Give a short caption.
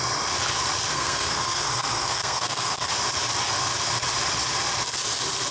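Beaten eggs sizzling in butter in a nonstick wok while a spatula stirs and scrambles them.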